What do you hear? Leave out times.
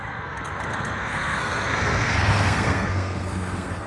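A vehicle passing by.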